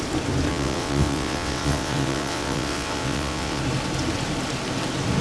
from/behind window, Mladinska, Maribor, Slovenia - rain in may, hesitates to fall